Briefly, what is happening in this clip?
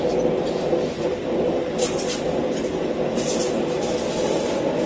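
Blacksmith's forge running with a steady drone while the tong heats.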